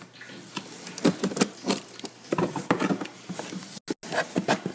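Cardboard box being opened and handled: irregular scrapes, rustles and small knocks of cardboard flaps rubbing and moving.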